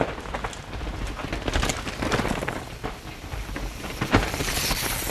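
Mountain bike coming down a forest dirt trail toward the microphone: tyres crackling over pine needles and twigs, with scattered knocks and rattles, a little louder from about four seconds in.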